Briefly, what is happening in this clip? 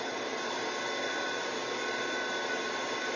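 WLtoys V911 micro RC helicopter in flight.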